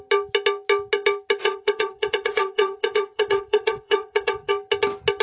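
Bell-like metal percussion struck in a fast, even, repeating rhythm of about six strikes a second, each strike on the same pitch.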